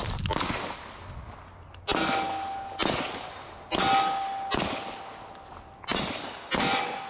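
A handgun is fired seven times at a steady pace, about a shot a second, after a single sharp knock about half a second in. Several of the hits set a steel target ringing with a clear, lingering tone.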